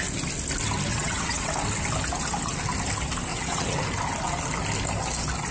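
Water pouring in a steady stream from a jug into an aluminium pressure cooker, splashing onto the beef trotters and into the pot, stopping near the end.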